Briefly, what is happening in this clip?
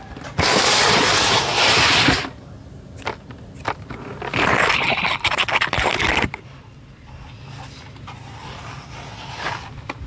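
Hands crumbling and squeezing dry red dirt clumps, making a gritty crunching and rustling.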